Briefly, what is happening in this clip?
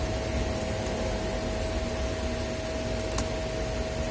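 Steady hum and whoosh of an electric room fan with one constant tone, and a few faint clicks as a 2.5-inch SSD is handled and pressed into a laptop's drive bay.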